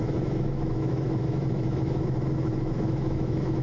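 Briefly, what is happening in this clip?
Robinson R44 helicopter in steady forward flight: the main rotor and six-cylinder Lycoming piston engine make a loud, unchanging drone with a low hum and a steady higher tone above it.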